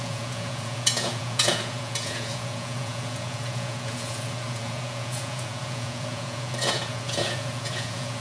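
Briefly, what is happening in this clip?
Ginger and duck frying in a wok beside a pot of duck soup on a gas stove: a steady sizzle and bubbling over a steady low hum. A metal spatula and ladle clink against the wok and pot now and then as they are stirred.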